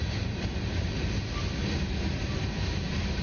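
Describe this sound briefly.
BNSF freight train's covered hopper cars rolling past, a loud, steady rumble of steel wheels on the rails.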